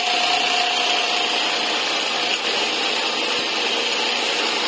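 Mattress tape-edge machine running steadily: its Typical sewing head stitching binding tape around the mattress edge with a loud, even mechanical noise.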